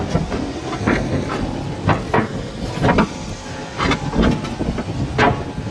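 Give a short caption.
Irregular sharp knocks and clinks of clay roof tiles and a hand tool being worked into place, about a dozen spread unevenly, over a steady background rumble.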